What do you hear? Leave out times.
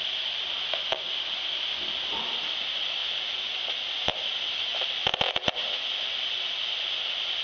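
A handheld RF meter's audio output: a steady radio-static hiss broken by irregular crackling clicks, the meter's rendering of RF pulses from a bank of smart meters transmitting.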